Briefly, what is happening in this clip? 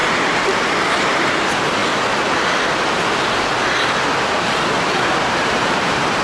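Heavy rain pouring down on a marquee roof and glass walls: a loud, steady rushing hiss with no let-up.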